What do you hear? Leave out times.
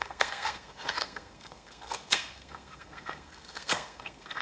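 A small cardboard product box being opened by hand: scattered light clicks and short scrapes of the card.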